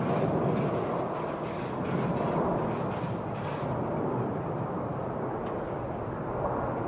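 Jet engines of an Airbus A350 airliner (Rolls-Royce Trent XWB) as it rolls along the runway, heard as a loud, steady rushing rumble.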